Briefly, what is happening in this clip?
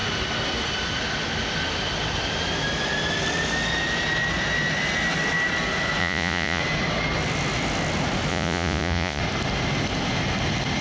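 Boeing 747-200 freighter's four Rolls-Royce turbofans at takeoff power during the takeoff roll: a loud, steady jet roar.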